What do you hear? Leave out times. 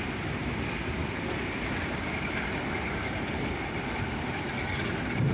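Freight train of box vans rolling slowly past, with a thin steady wheel squeal and a few clacks over the rail joints.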